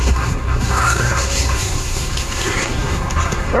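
A dog whimpering and yipping a few times, briefly, over the rustle of plastic grocery bags being handled in an insulated delivery bag.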